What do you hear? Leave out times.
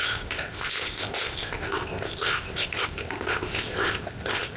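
A person chewing crisp pizza crust close to the microphone: a steady run of small, sharp crunches.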